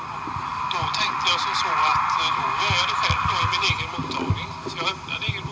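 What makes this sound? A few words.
speech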